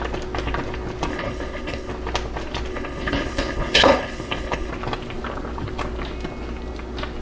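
Kitchen handling sounds: scattered light clicks and clinks of utensils and dishes, with one louder knock about four seconds in, over a faint steady hum.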